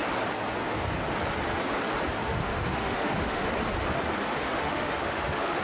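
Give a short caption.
Steady rush of a shallow river flowing over stones, with a low rumble of wind on the microphone.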